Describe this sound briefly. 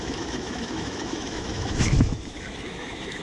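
Steady sound of creek water flowing over a weir.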